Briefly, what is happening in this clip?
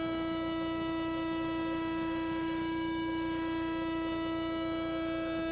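Quadcopter drone's motors and propellers running with a steady, even-pitched hum.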